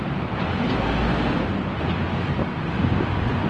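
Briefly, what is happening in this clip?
Backhoe loader's diesel engine running steadily as the machine drives through soft, deep mud.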